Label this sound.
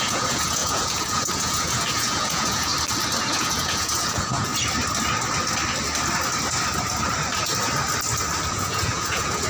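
rain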